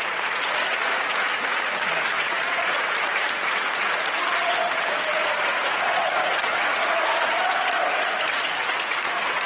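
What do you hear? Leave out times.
Audience applauding steadily, with scattered voices heard over the clapping.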